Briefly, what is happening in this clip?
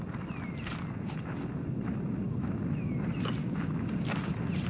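Soldiers' boots and kit shuffling and rustling as they stand in ranks.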